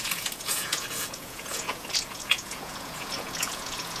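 Scattered small crackles and wet clicks from eating and handling a crisp-fried chicken drumstick, with one sharper tick about two and a half seconds in.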